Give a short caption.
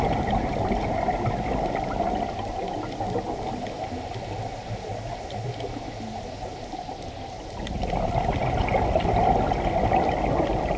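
Muffled underwater rushing and bubbling of scuba divers' exhaled air, heard through a camera housing, swelling louder and fading in long stretches, with a few faint clicks.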